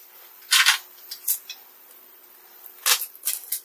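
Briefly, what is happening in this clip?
Hands handling insulated wire, heat-shrink tubing and a metal helping-hands clamp: irregular small clicks, taps and short rustling scrapes.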